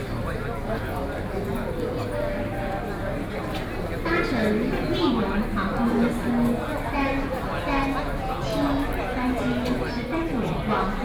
Taipei city, Taiwan - inside the Airport
9 November, 12:52